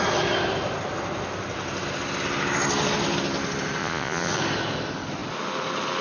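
Motorcycles riding past one after another, each engine swelling as it comes close and dropping in pitch as it goes by, with another approaching near the end.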